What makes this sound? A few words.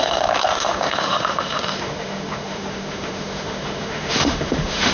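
liquid pouring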